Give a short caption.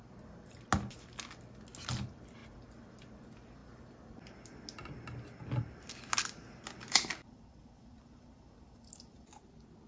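Food-prep handling noises at a stainless steel mixing bowl.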